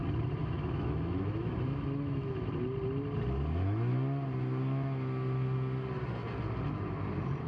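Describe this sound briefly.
Snowmobile engine running at a steady rumble.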